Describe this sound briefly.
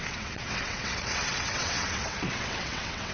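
Sausages sizzling in a wire grill basket over charcoal embers, a steady low hiss with a few sharp pops.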